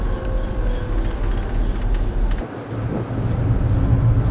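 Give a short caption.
Steady low rumble of a car ferry under way, first inside a lounge.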